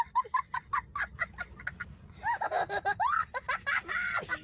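A young child laughing hard: a quick run of short, even laughs at first, then longer laughing squeals that rise and fall in pitch.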